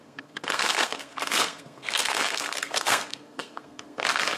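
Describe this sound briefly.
Plastic frozen-vegetable bags crinkling as they are handled and set down.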